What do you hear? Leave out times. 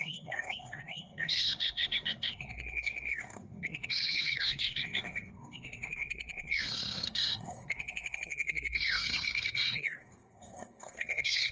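Common ioras singing back and forth in loud repeated phrases: quick series of sweeping whistled notes and, later, long level whistles that break into trills. Harsh chattering bursts between the phrases are the female's chatter.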